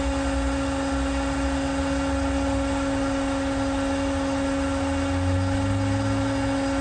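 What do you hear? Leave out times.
Festool MFK700EQ trim router, working as a CNC spindle, running at a steady high-pitched whine as its bit cuts into plywood. Under it is a lower rumble that fades and returns as the cut goes on.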